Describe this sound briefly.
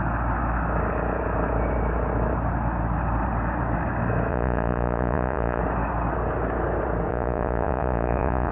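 A 15-inch gauge steam locomotive hauling a passenger train, its running sound growing steadily louder as it approaches.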